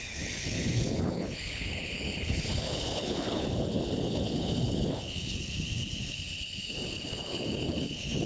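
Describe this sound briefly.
Zipline trolley's pulley wheels running along the steel cable.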